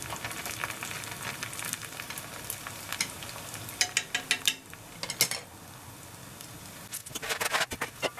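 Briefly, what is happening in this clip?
Vietnamese-style spring rolls deep-frying in a pan of hot oil: a steady sizzle with crackling and scattered sharp pops and clicks.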